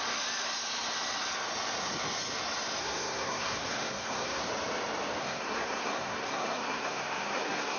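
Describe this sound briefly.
Boeing 737 turbofan engines running as the jet taxis onto the runway.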